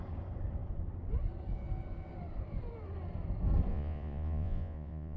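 Wind rumbling on the microphone over open water, with faint wavering tones sliding up and down through the middle.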